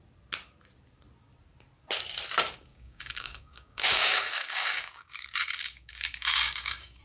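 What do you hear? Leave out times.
Handling noises of small items over a bowl of slime: irregular rustling bursts and short clicks.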